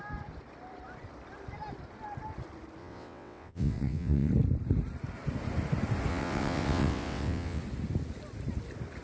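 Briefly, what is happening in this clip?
Sea waves washing and breaking at the water's edge, with wind buffeting the microphone. It comes in several takes split by brief silent cuts.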